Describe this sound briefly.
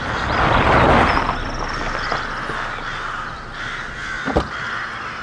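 Crows cawing.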